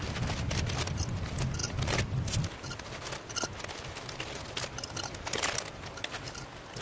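Scrap copper wire and pieces being handled in a plastic tub and dropped into a clay-graphite crucible: faint, scattered light clicks and rustles.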